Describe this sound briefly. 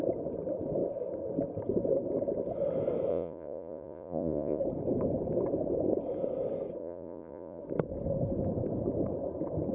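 Scuba diver's breathing through a regulator, heard underwater.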